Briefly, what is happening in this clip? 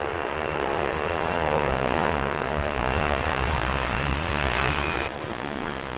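Airbus A330 airliner's jet engines passing low overhead with the landing gear down: a loud, dense rush of engine noise with a steady high whine.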